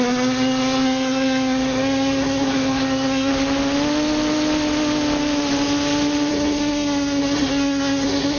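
QAV400 quadcopter's 1100 kV brushless motors and propellers humming steadily in flight, heard from the onboard GoPro, with the pitch stepping up slightly about four seconds in.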